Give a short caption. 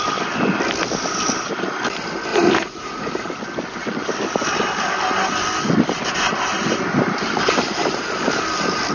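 BURT wood lathe spinning a glued-up block of coloured wood while a hand-held turning tool cuts into it, giving a rough, scratchy noise of shavings tearing off.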